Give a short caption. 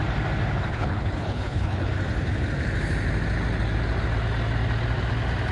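Classic lorry's diesel engine running and drawing steadily closer.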